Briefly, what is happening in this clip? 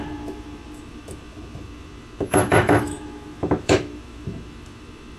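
Hammer striking a steel dapping punch seated in a steel dapping block, cupping the flattened ends of a copper wire. The blows come in about seven short runs of three to five quick taps, each tap clinking metal on metal with a brief ring.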